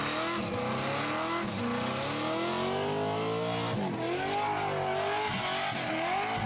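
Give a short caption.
Supercharged V8 of a Holden VK Commodore doing a burnout: the engine is held at high revs.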